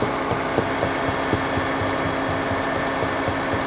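Steady hum of the tire service's liquid-ballast pumping equipment running while Rim Guard beet-juice ballast is fed through a hose into a compact tractor's rear tire at the valve stem. A few light clicks come from the fill adapter being worked on the stem.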